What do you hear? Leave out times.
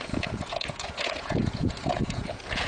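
Large dog eating dry kibble from a plastic bowl: irregular crunching and chomping.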